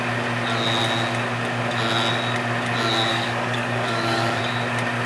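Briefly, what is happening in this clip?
Belt-driven fly cutter on a rose engine ornamental lathe, spinning steadily over a constant motor hum while it cuts ash wood.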